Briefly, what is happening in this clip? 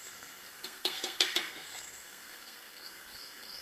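Black-headed woodpecker pecking at dead wood.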